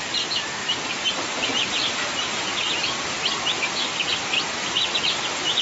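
A brood of young chicks peeping: a constant stream of short, high peeps, several a second, fairly faint.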